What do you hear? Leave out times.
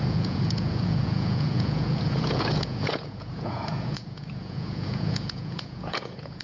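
A small kindling campfire just catching, with a few sharp, irregular crackles and knocks over a steady low hum.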